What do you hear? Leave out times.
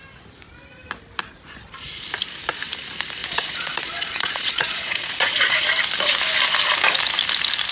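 Chopped garlic sizzling in hot oil in a steel wok, with a metal spatula clinking and scraping against the pan as it is stirred.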